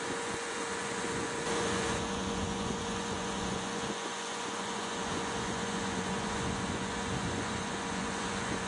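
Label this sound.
engine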